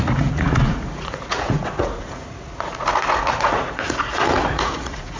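Cardboard packaging being handled: a phone box's white cardboard inner tray is lifted and tilted, giving scattered light scrapes, taps and rustles.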